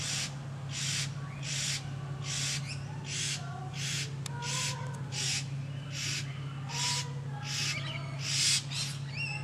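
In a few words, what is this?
bowerbird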